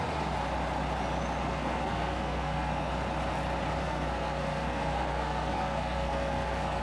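Cat 287B skid steer's diesel engine running steadily at a distance: an even low drone with a steady higher tone over it.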